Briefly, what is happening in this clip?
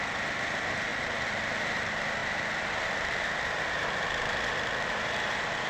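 Two-stage gas snowblower's small engine running steadily under load, a loud unbroken drone.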